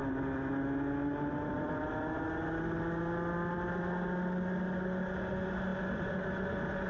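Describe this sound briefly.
Club 100 racing kart's engine heard from an onboard camera at race pace, its pitch climbing steadily as the kart accelerates out of a corner, holding high along the straight.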